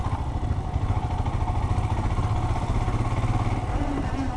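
Royal Enfield Himalayan's 411 cc single-cylinder engine running steadily under way, heard from the rider's seat as a fast, even low pulse with a steady rush of noise over it.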